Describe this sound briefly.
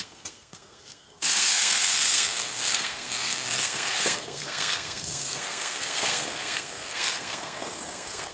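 Small ground-spinner firework (Geisha Electric Flowers ground bloom) hissing loudly as it spins and throws gold sparks.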